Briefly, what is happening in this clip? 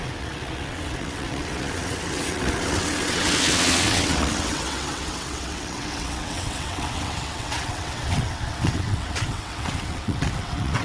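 Road traffic on a wet road: a steady low rumble.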